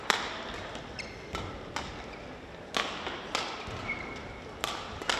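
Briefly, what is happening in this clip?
Badminton doubles rally: a quick series of about nine sharp cracks of racket strings hitting the shuttlecock, mixed with players' footfalls on the court, each echoing briefly in the hall.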